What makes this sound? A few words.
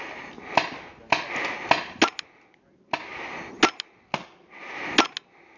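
paintball marker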